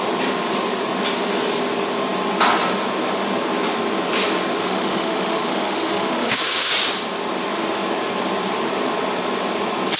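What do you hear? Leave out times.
MIG welder: a steady hum with a few clicks and a brief hiss.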